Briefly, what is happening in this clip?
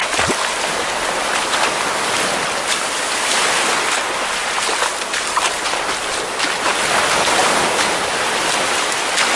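Ocean surf: waves washing in and drawing back.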